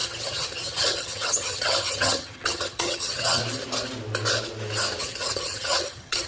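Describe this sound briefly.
A spatula stirring and scraping in a metal pan, with frequent sharp clinks of metal on metal. Under it runs a light sizzle from garlic frying in oil.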